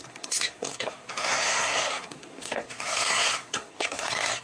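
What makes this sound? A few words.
craft blade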